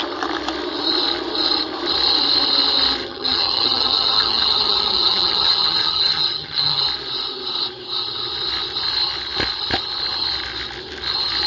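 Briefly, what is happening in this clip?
Mountain bike coasting downhill on a rough road: the rear freehub ticks continuously as a steady high buzz, with rattles and knocks from the bike over bumps.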